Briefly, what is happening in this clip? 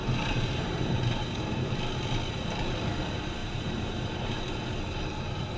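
ATV engine running steadily as the quad is ridden.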